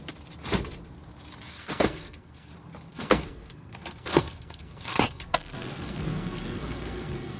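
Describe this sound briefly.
Cases of canned drinks and bottled soda being set down and shoved into a van's cargo area.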